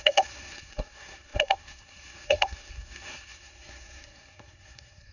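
A woven plastic sack being handled and untied, rustling, with a few dull knocks and three sharp double clicks about a second apart.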